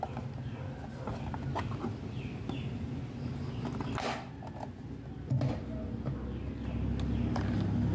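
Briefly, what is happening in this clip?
Hard plastic pieces of a Hello Kitty toy handled and clicked together.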